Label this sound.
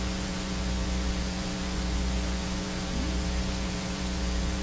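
mains hum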